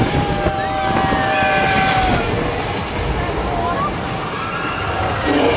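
Tour tram running with a steady low rumble, and several long whining tones over it that rise and fall slightly in pitch.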